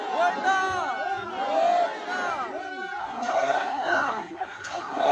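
A crowd of men shouting and calling out together, many voices overlapping in rising-and-falling cries.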